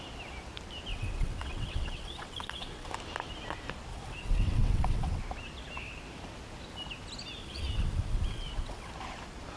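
Outdoor ambience with small birds chirping faintly in the background. Three short low rumbling swells come and go, and a few sharp clicks fall near the middle.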